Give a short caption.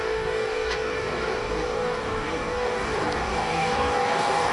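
Car engine running steadily, loud and close.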